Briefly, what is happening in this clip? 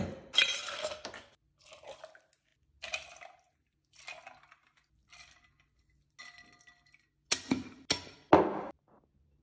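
Cocktail being mixed by hand.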